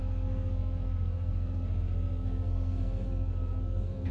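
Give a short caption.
Cat 390F L excavator's C18 diesel engine running steadily under load as the machine digs and swings, heard inside the cab.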